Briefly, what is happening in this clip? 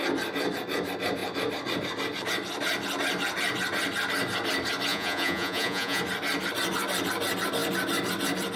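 Metal being hand-filed: a stroke.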